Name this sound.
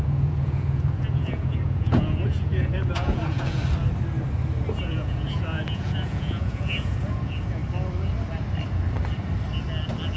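car engine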